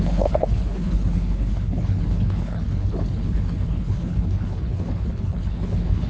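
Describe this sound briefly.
Motorboat engine running steadily under way, with wind and water rushing past.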